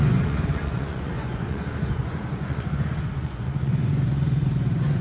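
Engine of a motor vehicle running steadily, fading somewhat in the middle and growing louder again from about four seconds in.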